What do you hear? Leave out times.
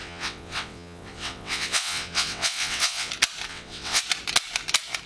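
Sharp plastic clicks from a toy revolver being worked by hand, its hammer, trigger and cylinder clicking, with some clattering of plastic toy guns.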